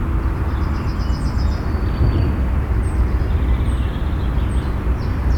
Åkirkebyvej, Rønne, Denmark - Frog and traffic
A frog singing next to busy road. A bicycle is passing next to the recorder.
Une grenouille chante près d’une route fréquentée. Un cycliste passe près de l’enregistreur